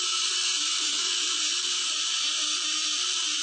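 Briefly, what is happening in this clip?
Homemade platina (contact-breaker points) fish-stunner inverter running on 24 V from two batteries, its vibrating points buzzing steadily while lighting an incandescent bulb load.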